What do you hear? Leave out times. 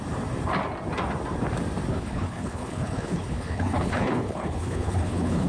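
Large excavator digging: the diesel engine runs steadily under load.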